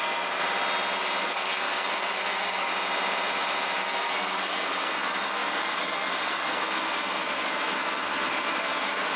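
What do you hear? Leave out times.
Hydraulic power pack running steadily, driving a Desmi Terminator oil skimmer: a constant machine drone with several steady whining tones and no change in speed.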